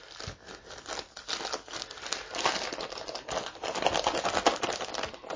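Zip-top ration drink pouch crinkling and rustling as it is shaken and kneaded to mix the milkshake powder with water and break up the clumps, louder about halfway through.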